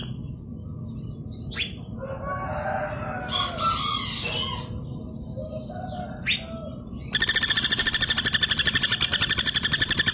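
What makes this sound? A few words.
woodpecker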